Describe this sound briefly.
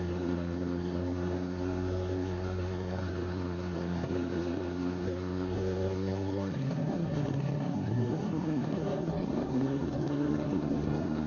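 Honda Astrea Legenda motorcycle's single-cylinder four-stroke engine running as it is ridden, its note rising slowly.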